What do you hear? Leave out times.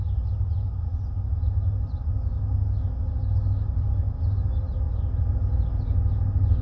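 Diesel locomotives of an approaching freight train, a GE ET44AC leading a GE AC4400CW, with a low engine roar that grows steadily louder as they come closer.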